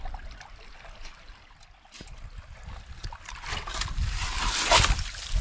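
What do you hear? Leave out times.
Water trickling and splashing as hands work a trap into a shallow brook.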